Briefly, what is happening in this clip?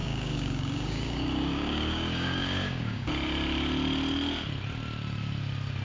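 Honda Win motorcycle engine under way.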